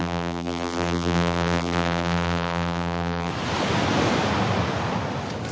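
Small waves washing onto a rocky shore, swelling and easing twice, with wind buffeting the microphone. Just before the end, a few footsteps crunch on a gravel path.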